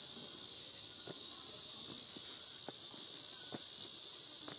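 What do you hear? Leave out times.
A dense insect chorus.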